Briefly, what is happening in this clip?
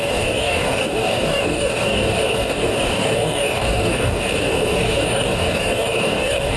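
Steam locomotive 487, a narrow-gauge K-36 2-8-2, running, heard from its front at the headlight: a loud, steady rush of running noise.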